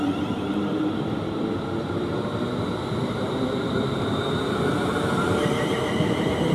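Class 350 Desiro electric multiple unit moving along the platform, its traction motors whining in several steady tones that fall slightly in pitch, over wheel and running noise on the rails.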